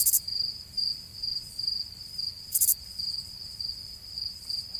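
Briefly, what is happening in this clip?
Crickets chirping in a steady, high pulsing trill.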